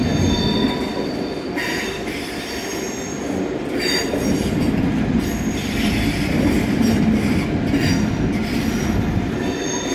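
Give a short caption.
ICE high-speed train pulling out at low speed over the station's points and curves, its wheels squealing shrilly on and off over a steady rolling rumble.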